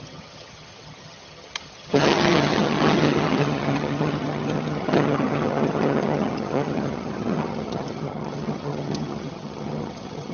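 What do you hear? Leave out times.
Steady heavy rain.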